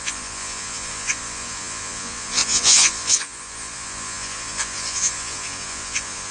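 Handling noise on the camera: a short rustle ending in a sharp knock about three seconds in, among faint sharp ticks about once a second over a steady low hiss.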